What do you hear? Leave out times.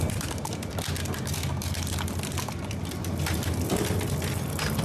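Twin-shaft shredder chewing up children's strollers of metal tubing, wicker and plastic: a steady low drone from the drive.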